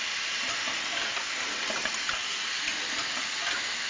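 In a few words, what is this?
labeling machine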